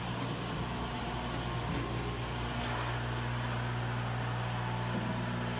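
Ship's engine-room machinery running: a steady drone with a strong low hum and a higher rushing noise over it.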